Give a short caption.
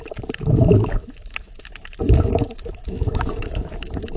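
Muffled water sloshing and gurgling, heard through a GoPro's microphone underwater. It comes in uneven surges.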